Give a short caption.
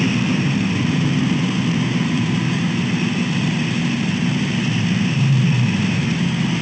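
Steady low rumble of road traffic, under a faint even hiss.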